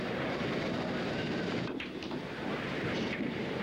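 Steady hiss and room noise of an old broadcast recording, with a sharp click or two about two seconds in from a pool cue striking the cue ball and the balls knocking together on the shot.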